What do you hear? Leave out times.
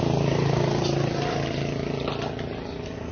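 A motor vehicle engine running steadily, fading.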